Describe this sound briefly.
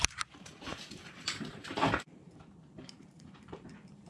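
A walleye splashing and thrashing in an ice-fishing hole as it is lifted out by hand.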